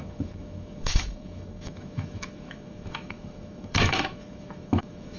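Sharp clicks and snaps of metal pliers working a small black plastic strain-relief grommet on a keyboard cable. The loudest snap comes about a second in, a loud cluster of clicks just before five seconds and another near six, with small ticks in between.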